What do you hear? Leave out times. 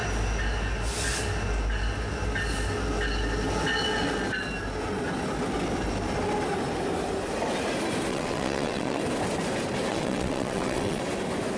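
A freight train of tank cars passes close by at speed.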